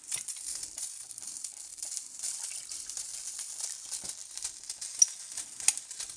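Steady crackling sizzle of a pot of water heating on the stovetop, with many small ticks. Partway through, a thin stream of liquid is poured in from a small glass bottle, and a light glassy clink comes near the end.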